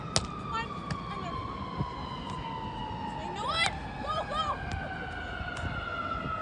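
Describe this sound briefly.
A siren wailing slowly.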